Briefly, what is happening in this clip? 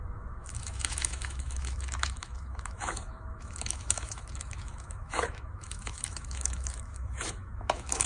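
Hands pressing and kneading thick white slime studded with pink beads: crackling and squishing, with many sharp clicks and pops scattered throughout.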